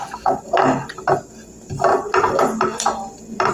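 Handling of a glass dish and a plastic plate cover at a table: a string of short knocks and clatters, some close together, with rustling as food is picked from the dish.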